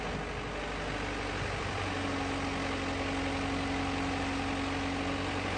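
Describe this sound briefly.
Lay-Mor 8C SweepMaster sweeper's Cummins diesel engine running steadily, its hum shifting slightly in pitch now and then.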